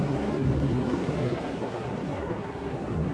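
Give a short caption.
Pilot boat's engines running steadily under way, with wind buffeting the microphone over the rushing hiss and splash of the boat's wake and spray.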